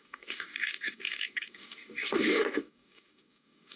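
Hands handling a small cardboard box with a metal clasp and rummaging through the folded paper slips inside it: rustling with light clicks, loudest about two and a half seconds in, then it goes quiet.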